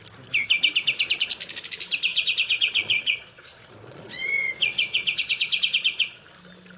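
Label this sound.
bulbul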